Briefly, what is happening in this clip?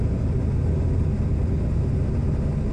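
Steady road noise from a moving vehicle: a low rumble of tyres and engine with a faint, even hum.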